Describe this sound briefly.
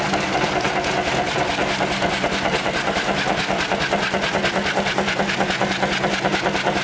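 Several old stationary hot-bulb engines running together, a steady stream of rapid, overlapping exhaust beats and mechanical beats.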